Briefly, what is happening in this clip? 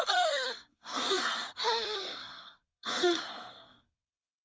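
A woman jolting awake with a sharp gasp over a short low thud.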